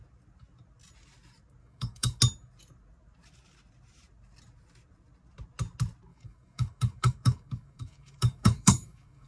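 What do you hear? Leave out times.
Silverware pieces being tapped into shape on a small metal anvil.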